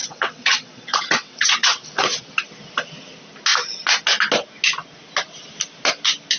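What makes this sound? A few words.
plastic bottle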